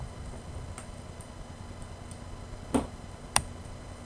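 Two sharp clicks about half a second apart, about three seconds in, the second louder, with a few fainter ticks before them, over a steady hiss.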